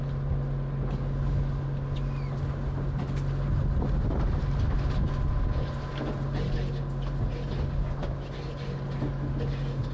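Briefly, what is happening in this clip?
A party boat's diesel running with a steady low hum, with wind on the microphone and a few brief knocks.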